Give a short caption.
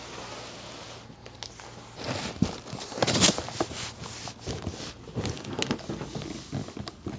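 A large cardboard shipping box being lifted, carried and handled, its cardboard rustling and bumping.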